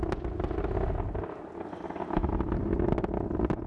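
Distant low rumble of an Atlas V rocket's RD-180 first-stage engine as it climbs away, swelling and fading in waves with scattered crackles, mixed with wind buffeting the microphone.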